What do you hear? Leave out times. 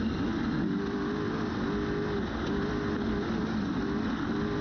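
Trophy truck's V8 engine running hard at race pace, its pitch rising and falling again and again as the throttle is worked, over a constant rushing noise.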